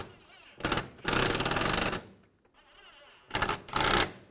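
Cordless impact driver running screws in and tightening them in short bursts: two brief bursts, then a steady rattling run of nearly a second, then two more quick bursts near the end.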